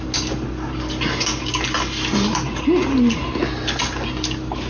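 Close-miked eating of a cheesesteak sandwich on a crusty roll: scattered sharp clicks and crunches of biting and chewing, with a brief hummed "mm" near the middle.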